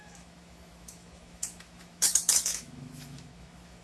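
Plastic airsoft BBs pushed from a loading stick into an M4 rifle magazine: a few sharp clicks, then a quick run of clicks about halfway through as the rounds feed in.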